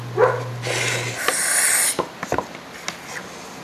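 Dishes being handled: a rustling scrape about a second in, then a few light clicks and taps. Under it runs a low steady hum that cuts out partway through.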